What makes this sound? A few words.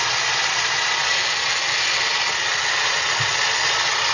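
reciprocating saw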